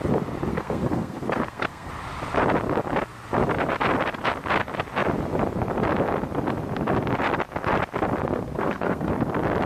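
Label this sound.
traffic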